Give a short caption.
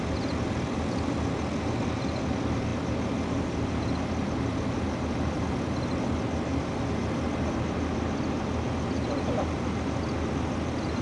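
Emergency vehicle engine idling with a steady low rumble.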